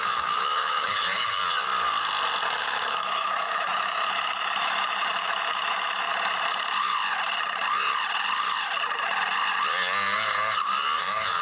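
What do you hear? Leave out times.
Motocross dirt bike engines racing, revving up and dropping back in pitch over and over.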